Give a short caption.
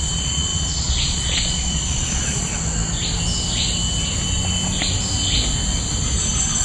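Insects in the trees droning in steady high tones.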